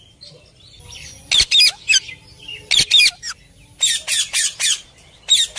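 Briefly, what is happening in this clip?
Red-breasted parakeet calling.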